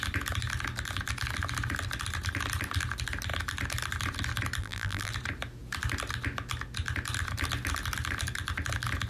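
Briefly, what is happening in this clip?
Continuous fast typing on an NK65 EE mechanical keyboard with lubed Ergo Clear tactile switches on an aluminium plate and GMK doubleshot ABS keycaps: a dense stream of keystrokes with the chalky, slightly plasticky sound of that board and switch.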